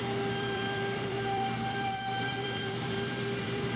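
Workshop machinery running steadily: a constant drone with a low hum and several thin high whines held at one pitch.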